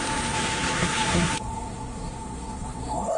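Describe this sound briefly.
A door latch clicks and a door is pushed open onto steady rain falling on the yard and pavement.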